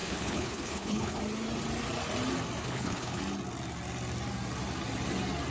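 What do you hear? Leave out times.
Engines of several demolition-derby pickup trucks running and revving unevenly, over the steady hubbub of a large crowd.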